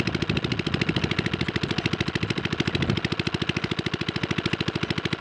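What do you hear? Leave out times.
Small Chinese single-cylinder diesel engine driving an irrigation water pump, starting up.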